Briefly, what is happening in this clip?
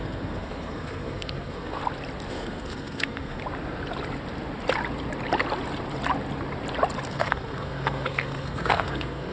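Kayak paddle in use: many small, irregular splashes and drips of water from the paddle blades and around the hull, over a steady soft hiss of wind and water.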